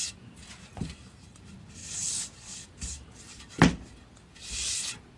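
Hands rubbing along a sanded oak axe handle in a few short scratchy strokes, with a light knock about a second in and a sharp knock just before four seconds in.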